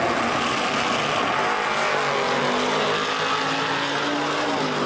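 A 1969 Chevrolet Chevelle and a 1941 coupe drag car launching together at full throttle and accelerating hard down the strip. The loud engine note climbs in pitch, then dips briefly near the end.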